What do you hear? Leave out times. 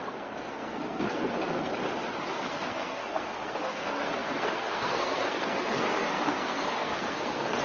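Steady rush of small harbour waves washing against the shore, swelling a little now and then.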